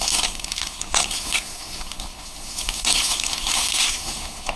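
Paper and cardboard rustling and crinkling as the contents of a trading-card fat pack box are handled, with a few sharp clicks and taps.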